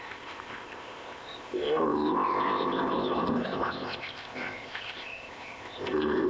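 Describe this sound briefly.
European bison vocalizing.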